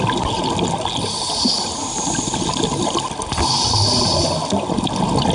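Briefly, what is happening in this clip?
Scuba regulator breathing underwater.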